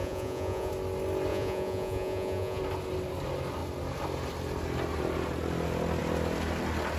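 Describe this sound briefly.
1940s International silo filler running under tractor power from a Massey Harris, chopping corn stalks and blowing the chopped silage up its pipe into a wagon.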